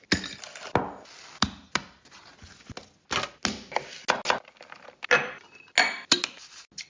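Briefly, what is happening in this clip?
Close-up kitchen food-prep sounds in quick succession: sharp knocks, thunks and glass clinks of bowls, bottles and utensils as ingredients are handled.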